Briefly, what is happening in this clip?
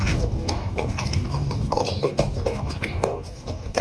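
Golden retriever chewing raw broccoli close to the microphone: a quick, irregular run of crunches and wet mouth clicks over a steady low rumble.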